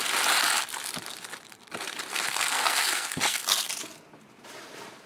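Empty foil trading-card pack wrappers crinkling as they are gathered up and crushed by hand. It comes in two bursts: one in the first second, and a longer one from about two to four seconds in.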